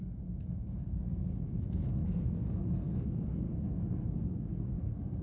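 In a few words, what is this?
jet engine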